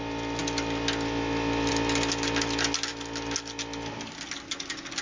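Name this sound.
ratchet wrench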